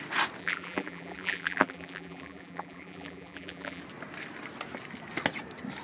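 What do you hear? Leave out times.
Gloved hands gutting a sockeye salmon: irregular wet crackles, clicks and crunches of flesh and innards being worked, a few of them louder.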